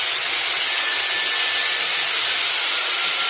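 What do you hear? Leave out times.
Track torch cutting steel: a steady hiss from the oxy-fuel cutting flame.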